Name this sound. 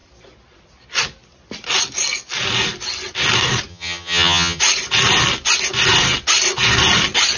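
chainsaw file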